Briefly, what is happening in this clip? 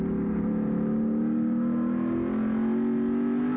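Street stock race car's V8 engine heard from inside the cockpit under racing load.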